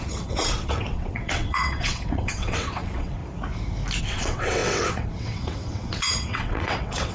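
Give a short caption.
Close-up eating sounds: chewing and wet mouth sounds, with fingers mixing rice and curry on a steel plate and tapping and scraping against it in short clicks, a few of them sharper and louder.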